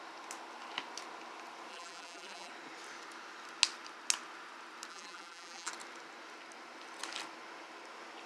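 Over-activated foam-bead slime (floam) being squeezed and kneaded by hand: scattered sharp crackles and pops from the beads and the stiff slime, the two loudest close together about halfway through, over a steady low hiss.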